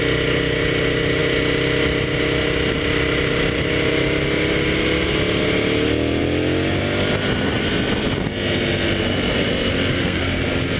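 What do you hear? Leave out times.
Motorcycle engine heard from on board while riding, mostly at a steady cruise with loud wind rush.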